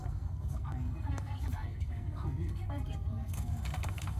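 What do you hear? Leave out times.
Steady low rumble inside a train passenger car, with people talking indistinctly over it and a few small knocks.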